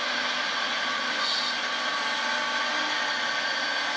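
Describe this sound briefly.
Hydraulic pump and motor of a radio-controlled scale Liebherr R 960 excavator running continuously with a steady whine while the excavator digs.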